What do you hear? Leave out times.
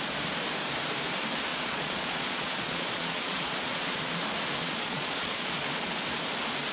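Minoo Falls, a waterfall about 33 m high, pouring steadily into its plunge pool: an even, unbroken rush of falling water, more hiss than rumble.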